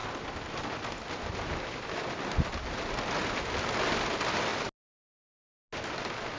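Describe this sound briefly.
Steady hiss of rain and gusting wind in a supercell storm.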